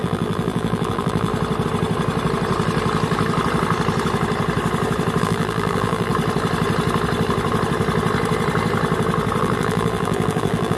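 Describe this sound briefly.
Engine of a small tracked tractor running steadily as it tills a flooded paddy field with a rotavator.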